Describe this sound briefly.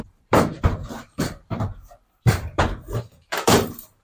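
A horse's hooves knocking and thudding on a horse trailer's ramp and floor as it is loaded, in a string of irregular sharp knocks.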